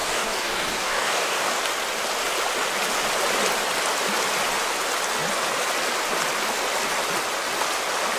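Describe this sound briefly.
Steady rush of the Azusa River, a clear mountain river, flowing at an even level.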